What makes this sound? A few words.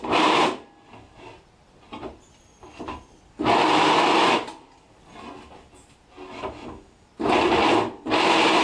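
drill press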